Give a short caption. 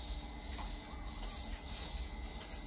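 Recorded swiftlet calls played through a swiftlet house's amplifier and speakers.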